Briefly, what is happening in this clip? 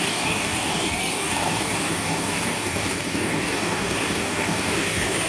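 Engine-driven wood-sawing machine running steadily without a break while timber boards are fed through the saw, with a steady high hiss over the engine.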